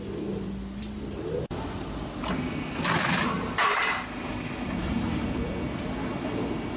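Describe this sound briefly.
Corrugated roof-sheet roll forming machine running, its rollers pressing colour-coated steel sheet into corrugations: a steady low drone.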